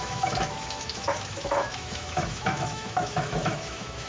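Minced garlic and sliced onion sizzling in hot cooking oil in a non-stick wok, stirred by a wooden spatula that scrapes and taps the pan in short, irregular strokes.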